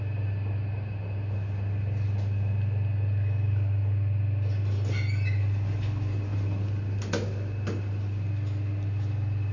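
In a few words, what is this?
elevator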